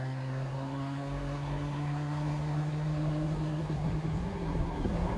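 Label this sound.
outboard motor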